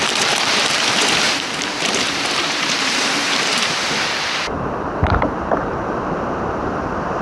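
Kayak cart wheels rolling over sand and shells with the loaded kayak rattling: a dense crackling hiss that stops suddenly. A loud knock follows, then a smaller one, and after that a steady wind-and-surf hiss.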